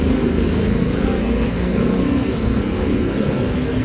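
A cricket's steady, high-pitched pulsing trill over a low background hum.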